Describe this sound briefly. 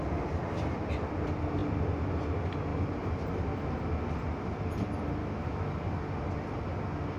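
Inside the cabin of an MTR M-Train running between stations.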